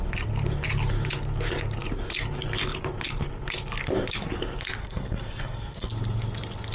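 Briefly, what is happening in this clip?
Close-miked chewing and biting: a man eating chicken curry and rice by hand, tearing meat off a chicken drumstick, with many quick wet mouth clicks and smacks.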